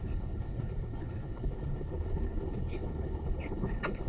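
Steady low rumble of slow city traffic, car and motorbike engines idling and creeping, heard from a car stuck in a jam, with one short sharp click about three and a half seconds in.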